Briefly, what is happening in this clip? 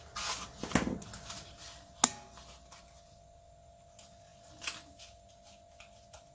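Hands handling a folded-paper pinwheel and die-cut card centre.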